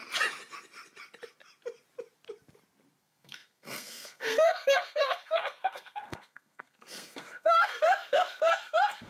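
A young man laughing hysterically in two long bouts of rapid, pulsing laughs: the first about four and a half seconds in, the second near the end.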